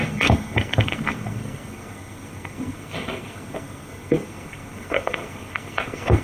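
A few short, sharp clicks and soft knocks from a drink bottle being handled: its cap opened, then the bottle lifted and drunk from.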